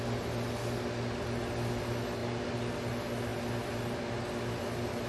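Steady mechanical hum: a constant low drone with overtones above it over a light hiss, unchanging throughout.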